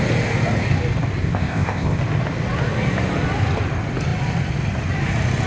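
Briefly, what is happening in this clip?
Steady low rumble of street traffic, with indistinct voices mixed in.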